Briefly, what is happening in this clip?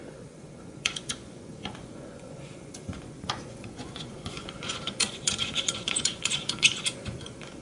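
Small Phillips screwdriver and screws ticking and scraping against the sheet-metal cover of a mini desktop PC while the corner screws are undone.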